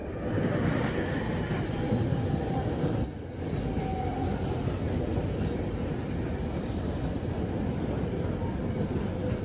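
SEPTA electric multiple-unit passenger train rolling past at slowing speed as it comes in to stop at the station. A steady rumble of wheels on rail, with faint squealing tones.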